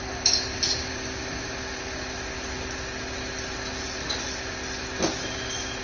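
A crane's engine running in a steady hum, with two light clinks about half a second in and a brief sharp sound near the end.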